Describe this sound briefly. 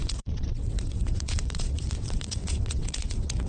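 Wood fire crackling in a fireplace: frequent irregular pops and snaps over a steady low rumble.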